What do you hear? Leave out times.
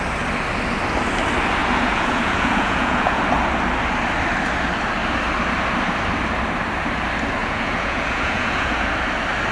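Container ship passing, its engine a steady low drone under an even rushing background noise.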